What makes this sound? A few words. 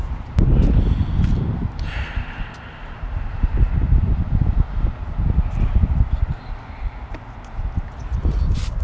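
door trim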